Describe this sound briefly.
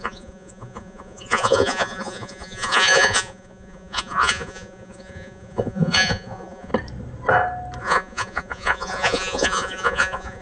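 Milk being scooped and poured with a metal ladle from a bowl, in scattered bursts of splashing and dripping with sharp clinks of the metal against the bowl and a stainless steel cup.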